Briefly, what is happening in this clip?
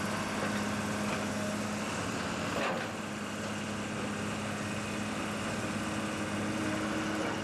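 City street noise with passing traffic and a low rumble of wind on the microphone.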